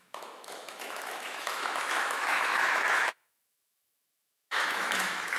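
Audience applauding, building up over about three seconds, then cutting off suddenly to dead silence for a little over a second before the applause picks up again.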